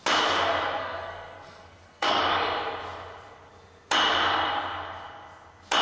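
Bare-hand strikes on a hard conditioning surface: four evenly spaced blows about every two seconds, each a sharp impact followed by a ringing tone that fades away before the next.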